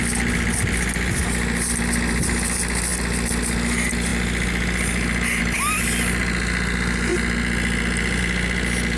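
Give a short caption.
A steady mechanical hum, like an engine running at a constant speed, with a few brief faint sounds and light clicking on top.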